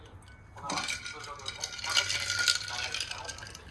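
Ice cubes rattling and clinking against glass as a glass tea server of iced tea is lifted and tipped, with light glass-on-glass knocks, about a second in until near the end.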